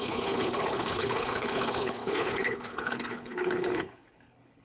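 Drill press running and boring into a part clamped in a bench vise: a steady motor hum under a scraping, grinding cutting noise. It cuts off abruptly about four seconds in, leaving near silence.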